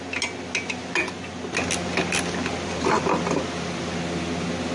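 A hand wrench on the brake master cylinder's mounting nuts, giving irregular metal clicks and clinks over a steady low hum.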